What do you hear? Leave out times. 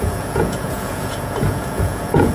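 Kitchen utensil knocking against a cooking pot as chopped carrots go into the oil: a few separate knocks.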